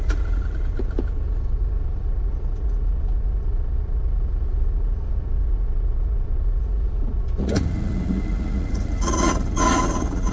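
Cyclone key-cutting machine's motor humming steadily. Near the end come light metallic clicks and clinks as keys are handled and clamped in the machine's jaws.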